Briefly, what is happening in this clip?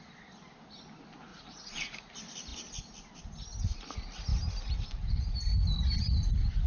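Scattered high bird chirps from the bush over a quiet background.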